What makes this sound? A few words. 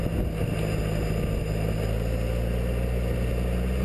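scooter engine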